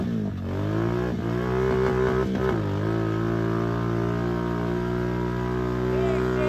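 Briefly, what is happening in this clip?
Engine of a lifted Honda Fourtrax mud ATV running under load as it crawls through deep mud. The revs dip sharply and climb back several times, otherwise holding steady.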